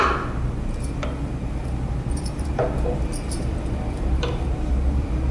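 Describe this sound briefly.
Scissors cutting off the excess binding strip.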